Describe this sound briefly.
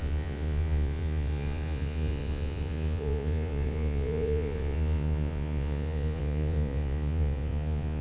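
ES2G Lastochka (Siemens Desiro RUS) electric train running between stations: a steady low rumble of wheels on track, with the traction motors' whine slowly rising in pitch as the train gathers speed.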